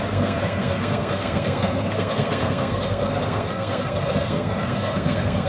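A steady mechanical hum with a faint held tone under it, and faint crinkles and pats of plastic-gloved hands shaping kebab mixture.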